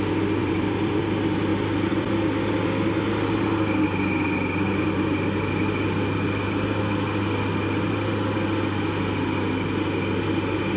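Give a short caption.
Diesel engine of a Kirovets K-702MBA-01-BKU wheeled dozer running steadily as the machine pushes sand with its front blade.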